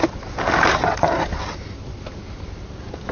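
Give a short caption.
Things being rummaged through in a cardboard box: a few sharp clicks and knocks.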